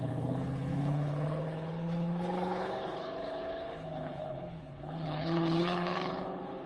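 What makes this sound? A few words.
car exhaust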